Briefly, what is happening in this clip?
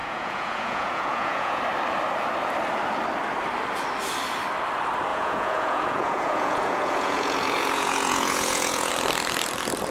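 Heavy diesel trucks driving past on a highway: steady engine and tyre noise that swells and fades as they go by.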